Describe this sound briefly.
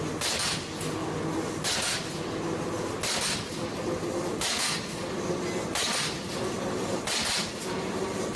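Automatic wire mesh welding machine running.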